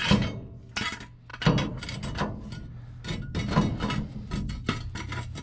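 Steel ratcheting jack stand clinking and clicking as it is set under the axle and its toothed column is pulled up, the pawl clicking over the ratchet teeth.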